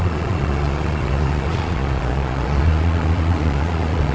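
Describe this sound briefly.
MTR M-train electric multiple unit running through a tunnel, heard from inside the passenger car: a steady low rumble of the wheels on the track.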